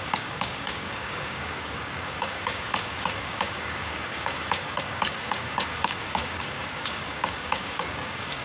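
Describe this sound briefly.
Pileated woodpecker excavating a cavity in a tree trunk.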